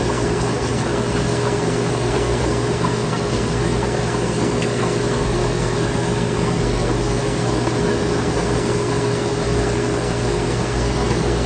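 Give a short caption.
A beagle lapping frothy milk from a plastic bowl, with steady wet lapping and slurping throughout. A steady low hum runs underneath.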